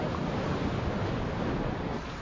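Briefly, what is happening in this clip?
Steady rush of white-water river rapids around an inflatable raft, with wind on the microphone.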